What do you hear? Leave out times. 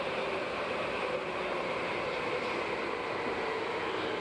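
Tokyu 8500 series train's Hitachi GTO-thyristor VVVF inverter and traction motors, heard from inside the motor car over steady wheel-on-rail rumble. The inverter whine glides slowly down in pitch in several tones as the train slows.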